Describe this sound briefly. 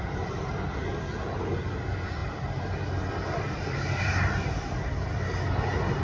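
Jet aircraft engine noise carrying across the airfield as a steady low rumble.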